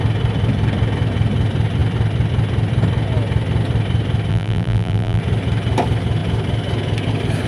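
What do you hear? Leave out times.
A motor vehicle's engine heard from inside the passenger cab.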